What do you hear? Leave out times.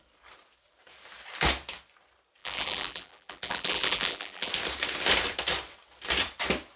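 Shiny black wet-look leggings being torn apart by hand while stood on.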